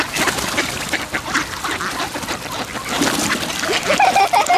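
A large flock of mallards crowding for bread on the water, many birds quacking over one another in a dense, continuous din, with some splashing.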